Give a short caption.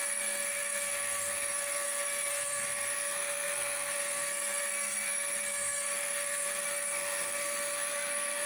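Rotary multi-tool motor running at a steady high whine, spinning brass rod in its chuck like a mini lathe while a file scrapes against it to turn a lock security pin.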